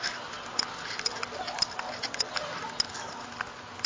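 A teddy bear hamster scrabbling right against the microphone: sharp, irregular clicks, about one every half second, over a soft steady rustle.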